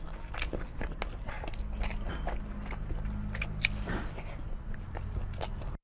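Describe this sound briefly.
Close-miked eating sounds: chewing and lip smacking with many sharp mouth clicks over a low hum.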